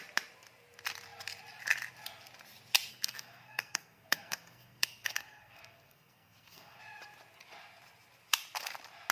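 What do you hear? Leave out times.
Hard plastic surprise-egg candy packages clicking and knocking against one another as hands pick through a pile and turn one over, in many irregular sharp clicks and cracks.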